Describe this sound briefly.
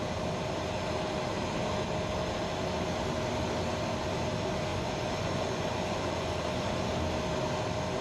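Aero L-29 Delfin jet trainer's Motorlet M-701 turbojet running steadily in flight, heard inside the cockpit as a loud, even noise with a constant whine.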